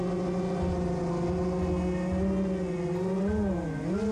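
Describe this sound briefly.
Small FPV quadcopter's brushless motors whining steadily.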